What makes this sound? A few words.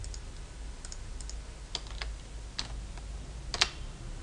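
computer mouse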